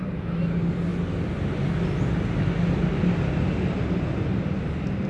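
Low, steady rumble of a motor vehicle engine, growing louder about half a second in and holding.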